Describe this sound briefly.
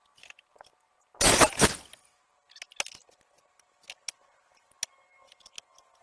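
Wooden boards knocking and clattering as they are handled, shifted and set down.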